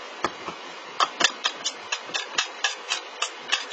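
Stir stick clicking against the wall of a small cup of epoxy resin as it is stirred briskly, about four clicks a second from about a second in. The resin is being stirred hard on purpose to work air bubbles into it.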